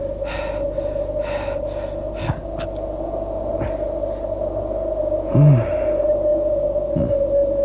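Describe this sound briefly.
A steady, slowly wavering eerie drone runs under short sharp breaths from a gagged puppet sailor.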